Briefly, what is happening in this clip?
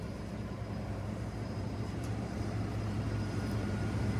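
Diesel engine of a John Deere combine running steadily with a low hum, growing gradually louder.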